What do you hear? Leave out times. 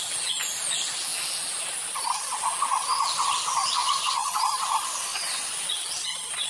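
Forest chorus of many birds chirping over a steady high insect hiss.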